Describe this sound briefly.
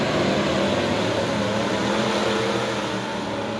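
A field of crate-engine dirt-track modified race cars racing, several engines at once rising and falling in pitch as they accelerate and lift through the turns. The sound swells as the pack comes around past the listener and eases as it moves away down the track.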